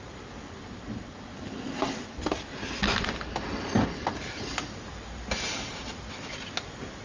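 Handling noise on a wooden workbench: a scattered run of light clicks and knocks, with a short rustle, as a small plastic remote and the gear are moved about.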